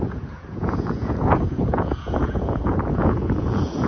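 Wind buffeting the camera microphone outdoors: a heavy low rumble that rises and falls in irregular gusts.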